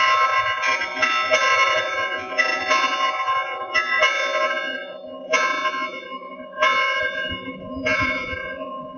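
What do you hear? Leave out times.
Church bells pealing.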